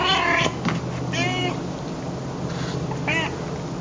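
F1 Savannah kittens mewing: a longer call at the start, then three short high mews a second or two apart.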